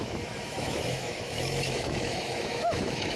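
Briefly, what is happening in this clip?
Off-road 4x4's engine working hard under load in a mud hole.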